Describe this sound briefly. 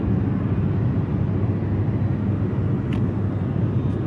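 Steady airliner cabin noise in flight: an even rumble of engines and airflow, strongest low down.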